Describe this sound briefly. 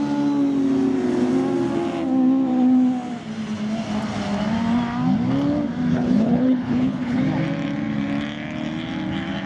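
Autograss race car engines revving hard as several cars lap a dirt oval, the pitch climbing and dropping again and again with gear changes and corners, more than one car heard at once.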